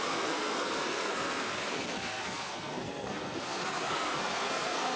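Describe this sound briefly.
Sea surf breaking and foaming up the shore at the water's edge.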